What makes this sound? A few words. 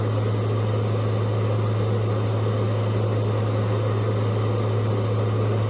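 osprey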